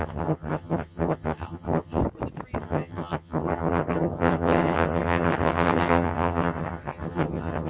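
Wind buffeting the microphone in irregular gusts on a moving boat, with a louder stretch of wind roar a little past the middle. Indistinct voices run underneath.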